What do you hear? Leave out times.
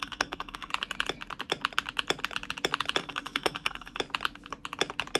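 Typing on a custom KBD67 Lite gasket-mount mechanical keyboard with lubed, filmed Burgundy King frankenswitches, a polycarbonate plate and PBT Cherry-profile keycaps.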